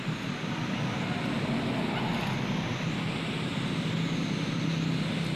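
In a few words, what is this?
vehicle engine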